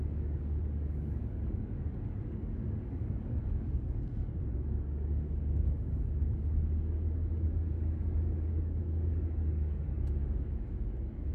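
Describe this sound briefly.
Steady low rumble of a car's engine and tyres on the road, heard from inside the moving car's cabin.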